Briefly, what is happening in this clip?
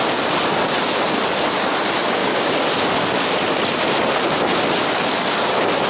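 Steady wind noise on the camera microphone, an even rushing hiss with no let-up.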